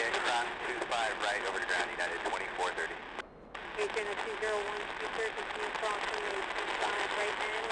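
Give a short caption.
Air traffic control radio chatter.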